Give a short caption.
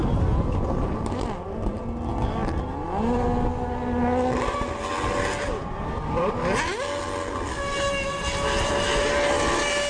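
Racing car engines revving up and down hard, with tyre squeal, as a Mercedes Formula One car spins donuts.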